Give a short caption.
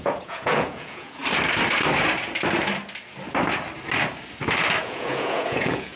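Irregular knocks, bangs and rattles of corrugated metal roofing sheets under footsteps and handling.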